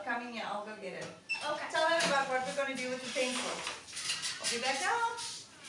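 A woman's voice, with small hard objects clattering against each other on the table.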